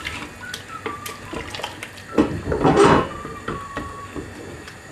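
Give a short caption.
A wooden spatula stirs chicken pieces in watery curry inside an aluminium pressure cooker: liquid sloshing with small scrapes and knocks.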